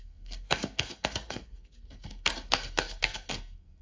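A deck of oracle cards being shuffled by hand: quick runs of crisp card clicks and flicks, in three or four bursts with short pauses between.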